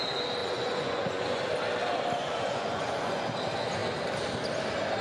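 Steady echoing din of a gymnasium during a basketball game, with basketballs bouncing on the hardwood floor.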